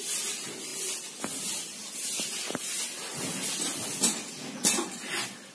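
Mukhi pigeons cooing low, with rustling and several sharp clicks, the loudest two near the end.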